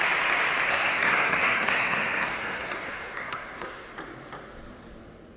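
A table tennis ball ticking a few times, sharp and light, about three and a half to four and a half seconds in, as it is bounced before a serve. Under it a wash of hall noise fades away.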